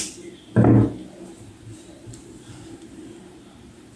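Handling noises from working a crocheted garment by hand: a sharp click right at the start, then a louder dull thump about a second in, followed by quiet.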